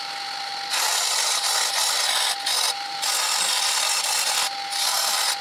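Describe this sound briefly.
Wood-turning chisel cutting a spinning wooden blank on a wood lathe: a continuous scraping, rasping cut full of rapid chatter, stopping briefly a few times as the tool is lifted off, over a steady tone from the running lathe.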